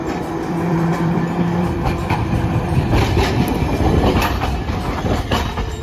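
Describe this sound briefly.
A Hiroden 1900 series streetcar passing close by on a curve, its steel wheels clattering over the rail joints and crossings of the junction.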